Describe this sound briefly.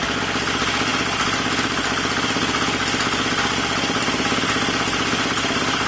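Husqvarna FE 366 (an FE 350 bored out) single-cylinder four-stroke dirt bike engine idling steadily on its first run after a complete rebuild.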